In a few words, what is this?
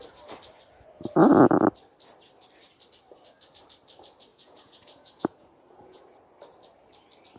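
insect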